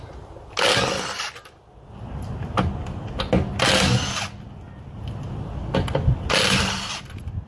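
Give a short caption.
Cordless impact wrench undoing wheel bolts.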